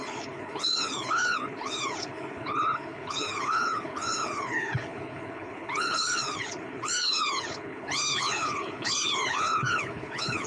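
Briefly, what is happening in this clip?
A litter of very young kittens mewing constantly.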